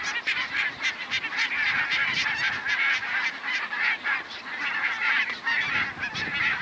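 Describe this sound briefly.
A flock of barnacle geese calling, with many short calls overlapping continuously.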